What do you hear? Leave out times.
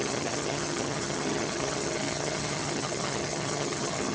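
Small four-stroke Briggs & Stratton Classic engine on a walk-behind lawn mower running steadily while cutting grass, its crankcase filled with peanut oil instead of motor oil.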